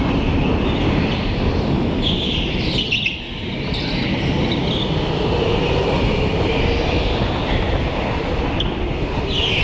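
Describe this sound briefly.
Indoor rental go-kart running flat out, heard from on board: a steady rumble with a motor whine that rises and falls with speed.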